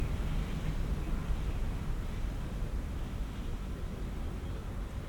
Berlin: Vermessungspunkt Friedel- / Pflügerstraße - Klangvermessung Kreuzkölln ::: 15.06.2012 ::: 02:42
Berlin, Germany, 15 June 2012